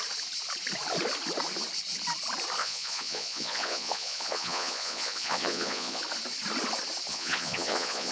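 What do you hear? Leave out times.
Kayak paddle strokes on calm water from an inflatable kayak.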